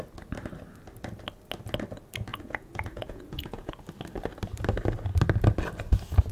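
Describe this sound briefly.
Fingers tapping and scratching on a Funko Pop's cardboard box and clear plastic window held close to the microphone: a dense run of small crisp clicks.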